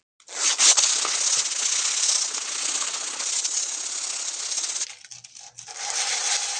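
Sandpaper rubbing by hand on the steel head of an old cobbler's hammer, a faint, steady scraping hiss that cuts out briefly twice. Near the end a faint steady hum sits under it.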